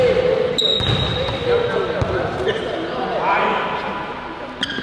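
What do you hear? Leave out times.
Basketball bouncing on a hardwood gym floor as a player dribbles, a few sharp knocks at uneven spacing, with faint voices in the background of a large gym.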